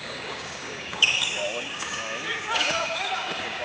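Basketball being dribbled on a hardwood court, with sneakers squeaking sharply a little over a second in and again near three seconds, amid players' voices.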